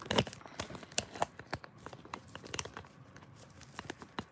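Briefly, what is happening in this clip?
Rustling and crinkling with a scattered run of sharp clicks and taps as objects are handled and moved about.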